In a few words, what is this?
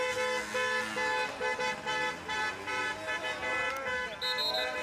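car horn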